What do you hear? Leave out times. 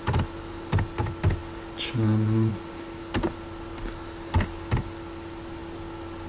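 Computer keyboard being typed on: separate key presses in small clusters with pauses between them, over a faint steady hum.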